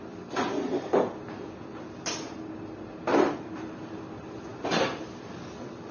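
A broom sweeping a wooden floor: five or six short strokes and knocks, the loudest about three and a half seconds in.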